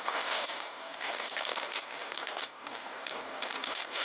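Clear plastic card sleeves and a hard plastic card holder being handled, crinkling with scattered irregular clicks and crackles.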